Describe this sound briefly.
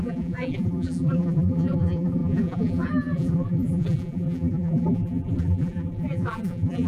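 Inside a moving Zürich S-Bahn S16 train: a steady low rumble of the carriage rolling on the rails.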